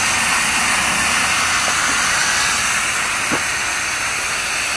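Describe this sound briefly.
Spray nozzle on a pressure sprayer lance hissing steadily as it puts out a fine mist of water, with a couple of faint ticks along the way.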